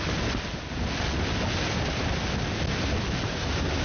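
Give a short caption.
Typhoon wind and heavy rain lashing a tent, heard from inside as a loud, steady rushing noise, with wind buffeting the microphone.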